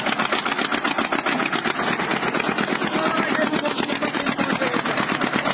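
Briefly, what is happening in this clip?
Small tractor engine running hard with a fast, even beat as the tractor climbs steep stone steps under a heavy load.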